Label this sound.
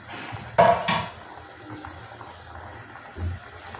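boiling pot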